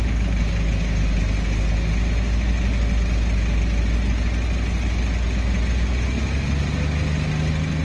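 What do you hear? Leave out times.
Heavy machinery engines running steadily.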